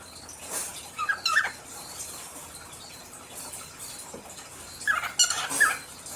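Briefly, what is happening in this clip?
A pet cockatiel making soft short chirps in three brief clusters.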